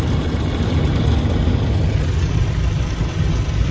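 Steady low rumble of a Mark VII soft-touch automatic car wash, its spinning foam brushes and machinery working along the car, heard from inside the car.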